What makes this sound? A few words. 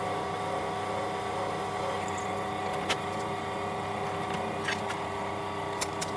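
drill press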